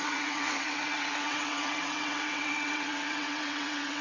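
Household hair dryer running steadily, a rush of air over a steady motor hum, warming the dented door metal.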